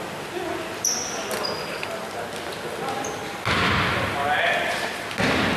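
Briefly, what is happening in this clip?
Live basketball court sound in a large, echoing hall: players' voices calling out, short high sneaker squeaks on the hardwood floor, and the ball bouncing.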